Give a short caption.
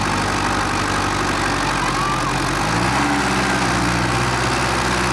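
Farm tractor diesel engine working through deep mud, its note rising and falling as the throttle changes.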